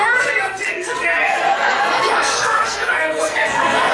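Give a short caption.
Speech only: a man talking into a hand-held microphone.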